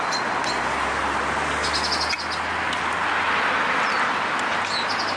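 Steady hiss of a portable cartridge gas stove's lit burner, with a vehicle rumbling past that swells and fades. Light clinks and scrapes of a spoon on a pan and plate as food is served.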